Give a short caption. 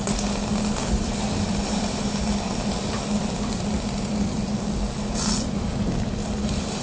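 Beef steaks sizzling on an iron grate over a charcoal hibachi.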